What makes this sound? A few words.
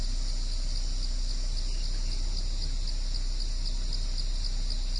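insects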